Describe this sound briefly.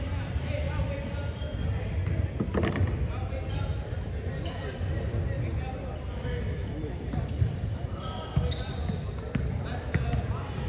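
Basketball being dribbled and bounced on a hardwood gym floor, with sneakers squeaking and players calling out, all echoing in a large hall.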